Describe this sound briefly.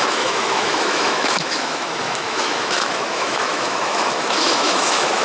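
Footsteps of people walking down a dirt and rock trail: irregular scuffs and crunches.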